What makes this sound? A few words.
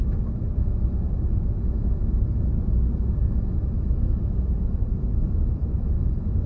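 vehicle horn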